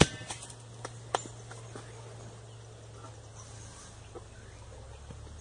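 A single sharp metallic clank with a brief ring under half a second in, followed by a few lighter knocks. A low steady rumble runs underneath.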